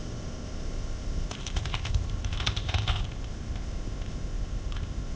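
Computer keyboard typing: a rapid run of keystrokes for about two seconds from one and a half seconds in, then a single keystroke near the end.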